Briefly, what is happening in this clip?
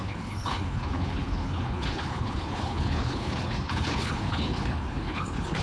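Crane Carrier LET1 garbage truck's diesel engine running, with scattered clanks and knocks.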